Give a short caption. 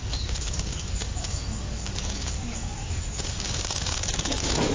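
A wet long-tailed shrike fluttering and shaking its feathers after a bath.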